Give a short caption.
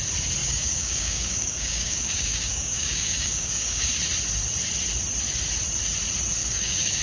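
Nighttime insect chorus: a steady high-pitched trill with repeated pulsing chirps lower down, ongoing throughout.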